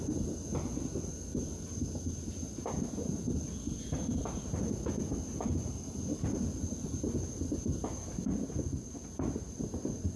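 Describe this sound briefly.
Fireworks and firecrackers popping and banging irregularly and almost without pause, a few bangs louder than the rest.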